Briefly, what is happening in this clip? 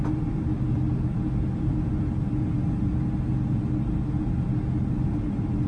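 Cabin noise of a Boeing 777-300 taxiing: its twin jet engines running at taxi power, a steady hum with a couple of even tones over a low rumble.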